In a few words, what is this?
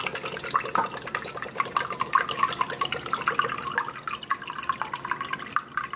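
liquid pouring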